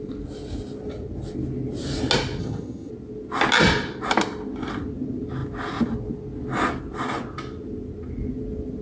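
Scattered clicks and knocks of the lawn tractor's steering wheel and column parts being handled and shifted on the steering shaft, with a sharp knock about two seconds in and a louder clunk about three and a half seconds in. A faint steady hum runs underneath.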